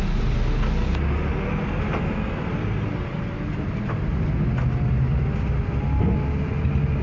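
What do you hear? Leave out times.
Engine and road rumble of a moving vehicle heard from inside its cabin: a heavy low drone with faint engine tones drifting up and down in pitch, and a few short clicks.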